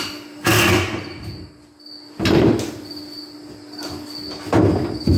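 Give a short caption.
Wooden stringers and cross pieces knocking and thudding against a fibreglass boat hull as they are set in place: a run of irregular, loud knocks, some in quick clusters. A faint steady hum and an evenly pulsing cricket chirp run underneath.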